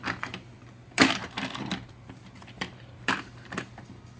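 Plastic toy trains clattering against each other and the plastic track as a hand pushes them, a run of irregular sharp clicks and knocks, the loudest about a second in.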